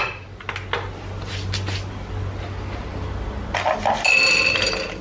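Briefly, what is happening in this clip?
A ceramic dog bowl clinks as it is set on a glass kitchen scale, with a few lighter knocks after.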